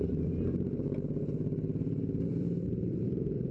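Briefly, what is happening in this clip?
Demolition derby car's engine running loud, its pitch rising and falling as it revs up and down, heard close from above the hood.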